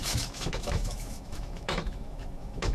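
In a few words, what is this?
card pack wrapper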